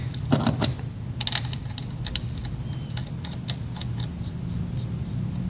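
Irregular light clicks and taps of hands handling a vape mod and dripping atomizer, thickest in the first few seconds, over a steady low hum.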